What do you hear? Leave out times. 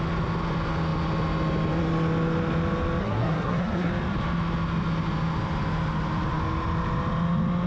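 Carbureted Yamaha YZF-R1's inline-four engine running under way at steady mid revs, its note slowly rising and falling.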